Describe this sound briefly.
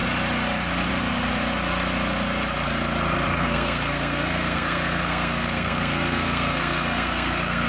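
Small engine of a mini tractor running steadily under load as it tries to drag itself and a trailer out of mud.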